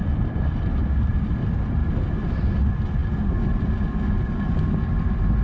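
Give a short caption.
Wind rushing over a GoPro action camera's microphone on a fast downhill bicycle ride: a steady low rumble, with a thin steady whine running underneath.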